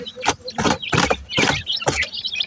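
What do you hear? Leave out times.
Francolin chicks peeping with many short, high chirps, some gliding in pitch, mixed with sharp clicks and scratches from the chicks pecking and moving in grit.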